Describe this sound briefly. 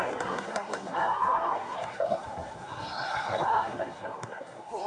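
Several men's voices shouting and calling over one another during play on a football pitch, with a few short sharp knocks of the ball being kicked.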